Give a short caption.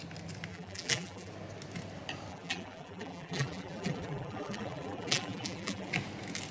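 Thin opening pick being worked around the glued edge of a cracked iPhone 14's screen, making scattered small clicks and scrapes.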